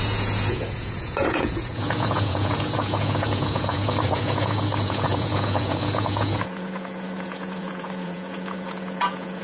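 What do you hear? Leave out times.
Stuffed lamb breast simmering in tomato sauce in a pan, bubbling and sizzling.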